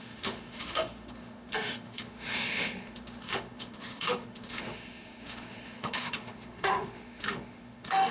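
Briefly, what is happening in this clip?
A stirring spoon knocking and scraping against a metal pot as spaghetti is stirred: irregular clacks, a few of them sharp and loud, over a faint steady hum.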